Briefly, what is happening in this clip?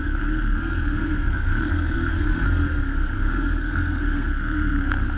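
Triumph 750 parallel-twin motorcycle engine running at low speed, recorded close up from the handlebars, its pitch rising and falling slightly with the throttle.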